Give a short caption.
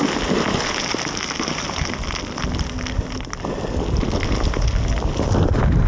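Enduro motorcycle moving slowly over a loose rocky trail: stones crunching and scraping under the tyres and boots, with wind rumbling on the helmet-camera microphone.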